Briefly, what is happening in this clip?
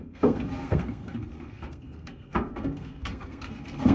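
Sheet-metal panels of a GE/Hotpoint electric dryer being handled and pulled off: irregular clunks, knocks and scrapes of metal.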